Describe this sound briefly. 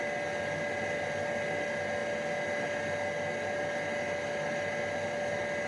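Surface grinder running, its spindle motor and grinding wheel spinning with a steady whine and hum that does not change.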